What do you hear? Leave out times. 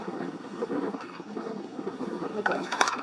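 Excavator with a vibratory sheet-pile hammer hanging from its boom, engine running under a rattling metal clatter.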